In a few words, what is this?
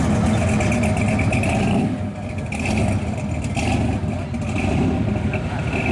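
car engine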